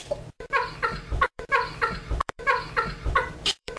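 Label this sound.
laughter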